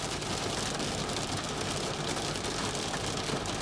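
Heavy rain hitting a moving car's windscreen and body, a steady dense patter over the car's engine and road noise, heard from inside the car.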